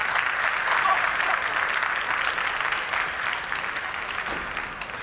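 Arena crowd applauding the end of a table tennis rally, the clapping dying down near the end.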